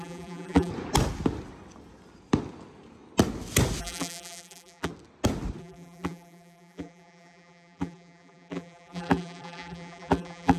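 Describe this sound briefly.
Fireworks going off: irregular loud bangs and pops, some ringing on after the hit.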